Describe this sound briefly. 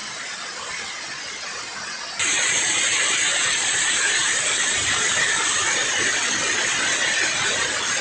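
Water rushing steadily down a concrete river spillway.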